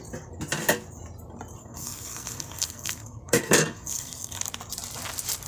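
Black plastic bag rustling and crackling as bottles are pulled out of it and unwrapped, with sharp crinkles that are loudest about three and a half seconds in.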